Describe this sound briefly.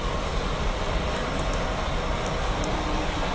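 Airport terminal ambience: a constant low rumble under an even hiss, with faint, indistinct voices in the background.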